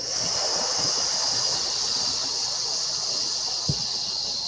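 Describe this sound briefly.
A person breathing out in one long hissed "sss" as a qigong exhalation.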